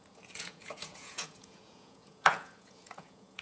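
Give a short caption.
Chef's knife cutting raw chicken leg quarters apart at the joint on a wooden cutting board: a few scattered cuts and knocks of the blade on the board.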